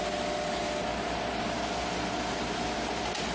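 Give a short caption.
Continuous inkjet printer running with a steady mechanical hum.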